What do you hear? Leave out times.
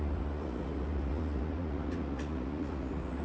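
Steady industrial-sounding noise: a rush of air with a low hum and a deep rumble.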